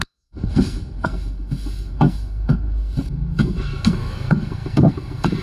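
Pestle pounding spice paste in a mortar: a steady run of dull thuds, about two or three a second, broken by a brief dropout near the start.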